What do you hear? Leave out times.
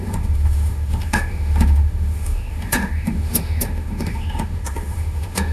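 Needle-nose pliers clicking on the adjusting nut of a water pump pressure switch as the cut-in (start-pressure) screw is turned tighter: scattered light metallic ticks over a steady low rumble.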